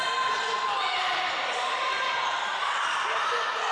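Basketball game in a gymnasium: a ball being dribbled on the hardwood court over a steady hiss of the hall, with faint voices.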